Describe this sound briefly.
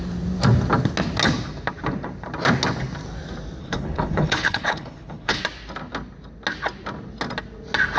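Small steel screws being undone with a T-handle hex key from the steel mechanism plate of a wall bed: irregular metallic clicks, scrapes and clinks as the key turns and the screws are set down on the board.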